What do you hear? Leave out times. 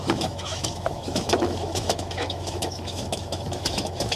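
Fishing boat's engine idling with a steady low hum, with irregular sharp clicks and knocks on top.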